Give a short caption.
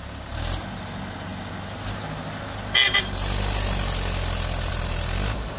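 Mahindra 585 DI tractor's diesel engine running under load in mud, revved up in surges.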